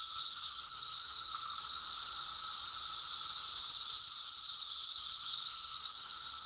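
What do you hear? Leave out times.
Chorus of 17-year periodical cicadas.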